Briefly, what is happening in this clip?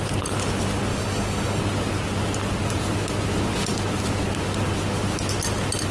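Metal double-pointed knitting needles clicking and tapping against each other as rib stitches are worked, in light irregular ticks over a faint steady hum.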